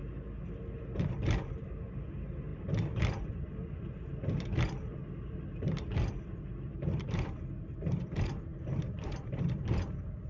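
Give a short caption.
Road and engine rumble inside a Chevrolet Spin LT 1.2 driving on a concrete toll road.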